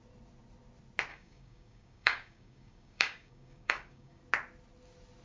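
Five sharp cracks, a second or less apart: finger joints popping as a chiropractor manipulates the hand.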